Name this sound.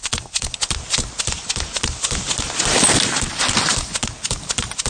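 goat hooves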